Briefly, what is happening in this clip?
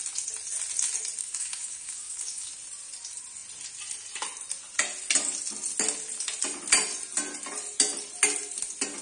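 Whole spices sizzling in hot oil in a stainless-steel kadai.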